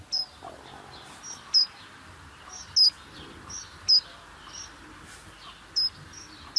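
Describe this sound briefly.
Birds chirping.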